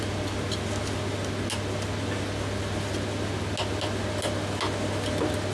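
Sharp clicks and taps from a homemade wooden knife-sharpening jig being handled at its clamp and carriage, coming irregularly, about eight of them, most in the second half, over a steady low hum.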